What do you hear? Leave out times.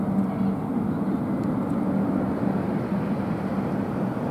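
Steady low mechanical hum with a faint held drone and no rotor beat.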